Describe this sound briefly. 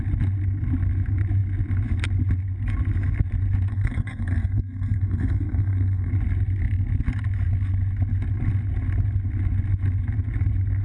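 Steady low rumble of a cyclocross bike riding a dirt singletrack, heard through a bike-mounted action camera: tyre, frame and wind noise shaking the camera, with a few sharp knocks from bumps in the trail.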